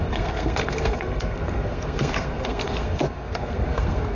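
Small plastic bags of aluminium AN hose fittings rustling and clicking as they are handled and sorted, with one sharper clack about three seconds in, over a steady low background rumble.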